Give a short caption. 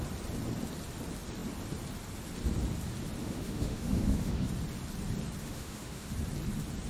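Steady pouring rain with rolling thunder.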